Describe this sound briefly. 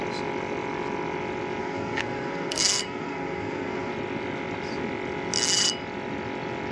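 Small battery-powered bait-bucket aerator pump humming steadily, keeping air going into the live bait bucket. A few sharp clicks and taps and two short hissy bursts come over it as fishing tackle is handled.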